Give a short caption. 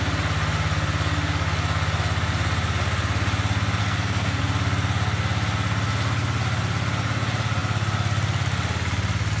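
Sears Hydro-Trac garden tractor's engine running steadily while the tractor is driven.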